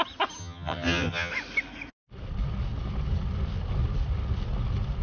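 Voices and laughter. After a cut about two seconds in, a steady low rumble and hiss of wind buffeting a bike-mounted camera's microphone as the road bike rides along.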